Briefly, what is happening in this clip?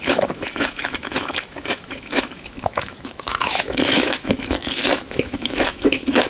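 Crisp green lettuce leaves bitten and chewed close to the microphone: a steady run of wet crunches.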